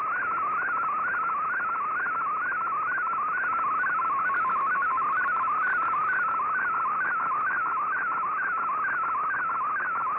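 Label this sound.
radio data signal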